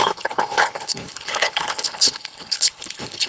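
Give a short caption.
Water splashing and being poured.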